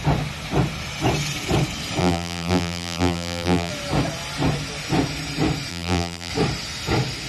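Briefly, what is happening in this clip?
Woodstown Central No. 9 steam locomotive working under load as it shoves a freight train.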